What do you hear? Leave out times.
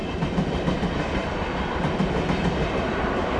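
A DB ICE train passing.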